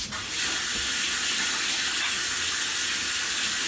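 Water running from a tap into a sink: a steady rush that starts about half a second in and keeps going without change.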